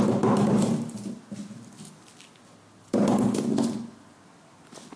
Garlic roll and peel
garlic rolling on wood table and peeling
garlic, peel, roll